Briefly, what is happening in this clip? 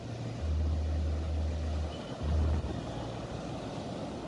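Atlantic surf crashing over a rock breakwater and washing up a sandy beach, a steady rushing noise. Heavy low rumbles from wind on the microphone come in four gusts and are the loudest part.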